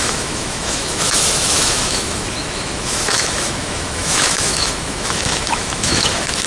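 A few faint, scattered taps and clicks of small things being handled, over a low hiss, the sharpest tap coming near the end.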